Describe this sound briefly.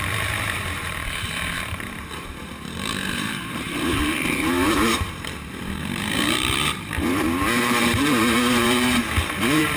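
Motocross dirt bike engine revving up and easing off again and again as the rider works the throttle around the track, heard from the rider's helmet.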